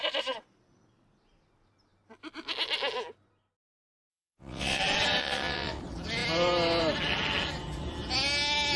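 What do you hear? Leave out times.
Horses.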